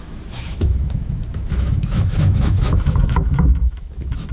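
Folding knife slitting the packing tape on a cardboard shipping box while the box is handled and scraped on a wooden desk: a dense run of scraping and rubbing with a heavy low rumble, starting about a second in.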